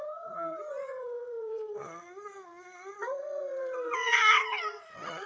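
Chihuahua howling: a run of long, drawn-out howls, each sliding slowly down in pitch, with short breaks between them. A brief, rougher, higher cry rises over the howl about four seconds in.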